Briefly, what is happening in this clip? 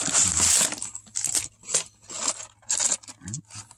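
Cardboard packaging of a Pokémon trading card game collection box being opened by hand.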